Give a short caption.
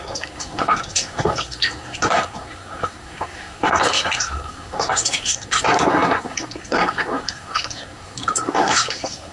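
Slate stone being washed by hand in a basin of water.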